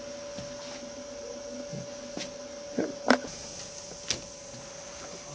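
Steady hum with a handful of short knocks and clicks about halfway through, the loudest a pair just past two and a half seconds in, as the small wheeled robot is handled and set down on the maze floor.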